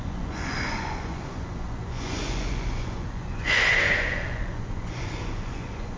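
A woman breathing out hard through nose and mouth while holding a seated abdominal exercise: several short breaths, the loudest about three and a half seconds in.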